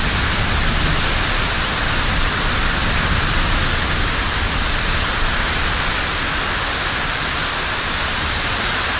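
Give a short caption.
Steady, dense rain falling, a continuous even hiss.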